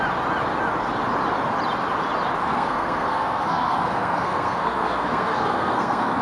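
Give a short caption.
Steady outdoor background hiss, with faint, short bird chirps repeating throughout.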